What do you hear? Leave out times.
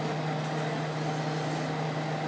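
KiHa 40 diesel railcar idling at the platform: a steady, unchanging engine hum with a low drone.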